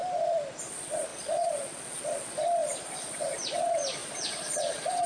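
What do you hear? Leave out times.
A bird's low call.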